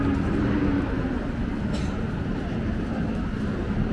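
Town street ambience: steady low rumble of passing traffic, with one short sharp click about two seconds in.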